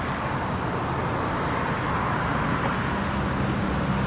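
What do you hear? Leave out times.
Car driving along a city street, heard from inside the cabin: a steady hum of engine and road noise that swells and eases slowly.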